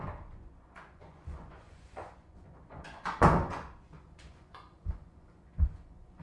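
Someone moving about in a small room: a run of knocks and clunks, the loudest just past halfway, then heavy footsteps on the floor as a person walks in.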